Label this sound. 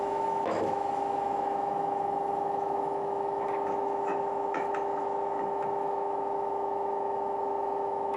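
knocking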